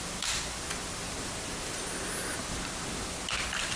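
Computer keyboard keystrokes: one sharp key click about half a second in, then a short run of quieter key clicks near the end, with near silence between.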